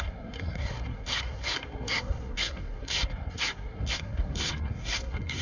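Hand ratchet wrench clicking in short, even strokes, about two a second, as it runs down the mounting bolts of a replacement CDI power pack on an outboard motor.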